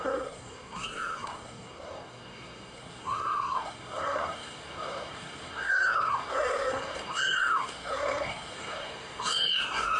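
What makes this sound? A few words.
kitten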